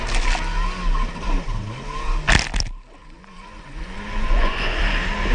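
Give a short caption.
Stand-up personal watercraft engine running at racing throttle, its pitch rising and falling, over the rush of wind and spray.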